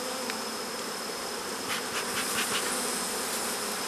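Honeybees buzzing around an opened brood box, a steady hum, with a few faint clicks about two seconds in.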